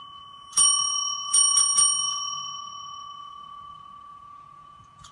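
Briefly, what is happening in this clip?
Chrome service bell struck repeatedly by a cat's paw: about six dings, a few in quick succession, each ringing on and slowly fading.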